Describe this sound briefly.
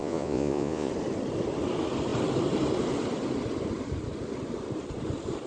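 Sea waves breaking and washing over rocks, with wind buffeting the microphone.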